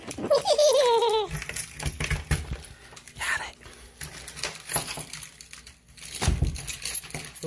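Keys jingling and clinking with rustling handling noise as a door lock is worked and will not open yet, with a dull thump about six and a half seconds in.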